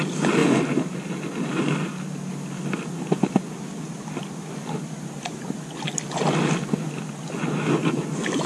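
Rustling and handling noise close to the microphone from the angler's jacket sleeve, hands and fishing rod brushing the tall grass, coming in irregular swells, with a few sharp clicks about three seconds in.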